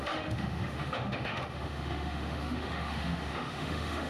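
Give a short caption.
Hitachi hydraulic excavator's diesel engine running steadily as it works.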